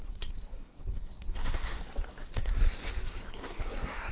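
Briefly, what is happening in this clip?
Water splashing and sloshing at a boat's side as a hooked bass is brought in and landed, with rustling and knocks from the angler's movements close to the microphone.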